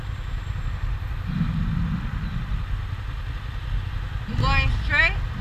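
Sport motorcycles idling at a standstill: a steady low engine rumble. A voice cuts in briefly near the end.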